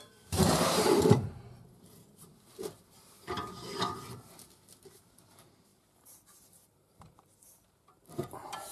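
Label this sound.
welding arc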